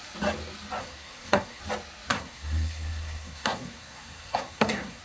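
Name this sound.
stir-frying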